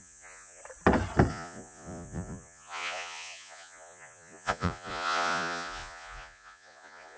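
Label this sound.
water splashing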